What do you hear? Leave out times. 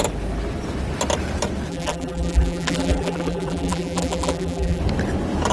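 Jeep engines running at low revs while crawling over a rocky trail, with scattered sharp clicks and crunches of stones under the tyres.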